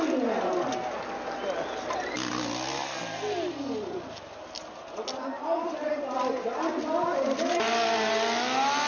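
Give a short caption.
Dirt bike engines revving hard on a steep hill climb, the pitch repeatedly rising and falling with the throttle.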